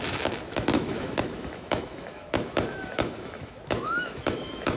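A rapid, uneven series of sharp firework bangs, about a dozen in five seconds, each with a short echoing tail.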